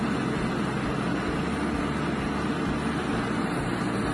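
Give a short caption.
Handheld gas brazing torch burning with a steady rushing hiss as its flame heats the suction-pipe joint on a refrigerator compressor.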